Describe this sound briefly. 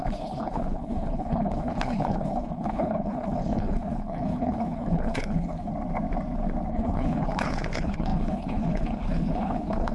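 Wind rushing over the microphone and tyres rumbling on a dirt trail as a rigid early-1990s Marin mountain bike without suspension is ridden.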